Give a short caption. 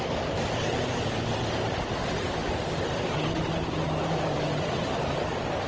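Heavy storm surf breaking continuously on the shore, with wind buffeting the microphone.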